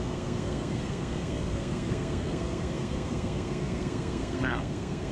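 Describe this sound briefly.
Steady rushing of water pouring over a low-head dam spillway.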